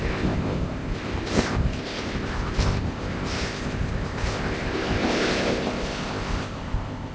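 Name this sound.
wind and surf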